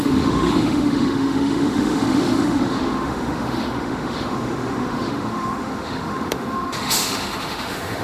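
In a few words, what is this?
garbage truck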